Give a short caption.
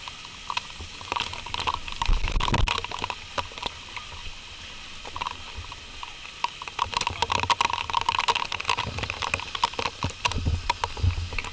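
Fire hose water spraying and splattering against a house, with scattered clicks and knocks from the jostled body-worn camera.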